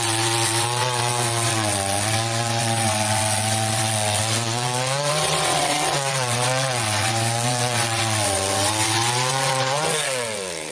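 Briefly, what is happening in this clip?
New NEWWEST chainsaw with a 22-inch bar cutting through a sonokeling (Indian rosewood) log, its two-stroke engine held at high revs under load, the pitch wavering as the chain bites.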